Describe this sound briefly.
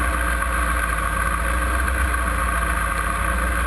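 Kawasaki ZX-6R's inline-four engine idling steadily.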